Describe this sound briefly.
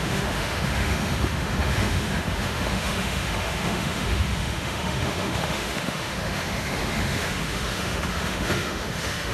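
Wind and water rushing past a sailboat moving under sail, with wind buffeting the microphone.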